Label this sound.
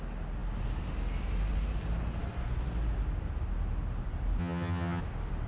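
vehicle engine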